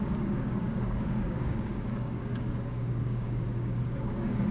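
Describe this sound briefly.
Steady low mechanical hum of restaurant kitchen equipment.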